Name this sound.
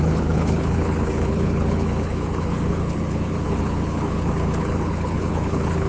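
tractor engine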